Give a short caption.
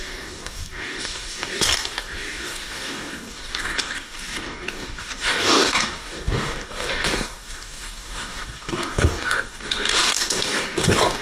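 Caver ascending a rope on mechanical ascenders: metal climbing hardware clinking and jangling, rope and gear rustling, with a few sharper clanks now and then, over hard breathing.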